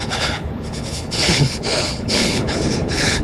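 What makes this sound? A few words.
breathing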